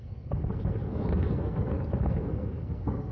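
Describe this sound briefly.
Aerial firework shells bursting, a string of sharp bangs and deep booms.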